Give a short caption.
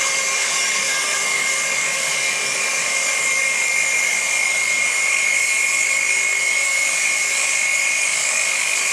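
Turbofan engines of an Airbus A320-family airliner taxiing past, giving a steady whine of several tones over a rush of air.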